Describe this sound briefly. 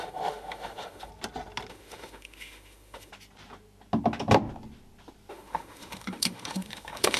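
Handling noise: scattered clicks, taps and rattles of a plastic TV casing, parts and cables being moved on a bench.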